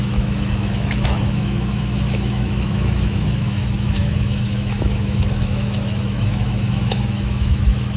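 A steady low hum of a running motor, unchanging in pitch, with a few faint clicks scattered through it.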